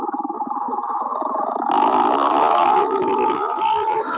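Small single-cylinder motorcycle engine running hard at high revs. About two seconds in it grows louder and harsher.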